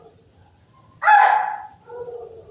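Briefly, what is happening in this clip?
Dogs barking.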